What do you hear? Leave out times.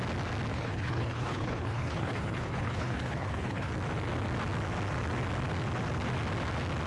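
Harsh noise wall: one dense, unvarying mass of static with a heavy low rumble beneath it.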